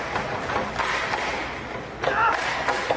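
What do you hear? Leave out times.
Bamboo poles of a singkil dance knocking and clattering in irregular sharp clacks and thuds, with dancers' steps among them.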